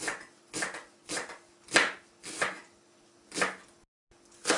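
Kitchen knife slicing a leek on a plastic cutting board: seven crisp chops, one every half second to a second, the loudest about two seconds in.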